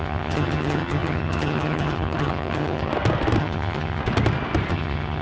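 Fireworks going off in a dense barrage: crackling and popping bursts over repeated low booms, with now and then a high whistling tone that rises and falls.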